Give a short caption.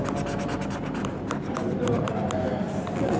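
Felt-tip marker scratching and rubbing on paper while colouring in, in quick back-and-forth strokes with many small ticks.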